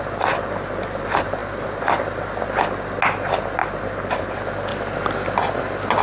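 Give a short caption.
Kitchen knife slicing and chopping a tomato on a wooden cutting board: about a dozen short taps of the blade on the board at uneven intervals.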